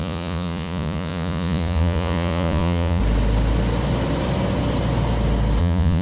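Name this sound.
diesel engine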